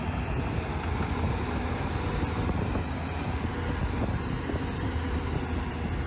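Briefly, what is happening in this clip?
Bulldozer's diesel engine running steadily under load, with mechanical clatter from the machine.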